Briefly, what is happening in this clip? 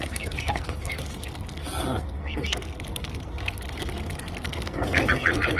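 Mute swan cygnets dabbling for seeds in shallow water.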